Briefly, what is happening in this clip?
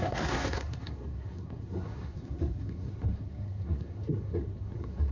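Low steady hum inside a stopped train carriage.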